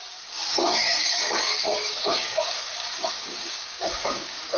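Diced vegetables and freshly added tomato frying in oil in a nonstick pan, with a soft sizzle. A wooden spatula stirs and scrapes them in short strokes that begin about half a second in.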